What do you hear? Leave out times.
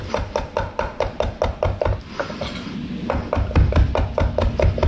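Kitchen knife chopping parsley on a wooden cutting board.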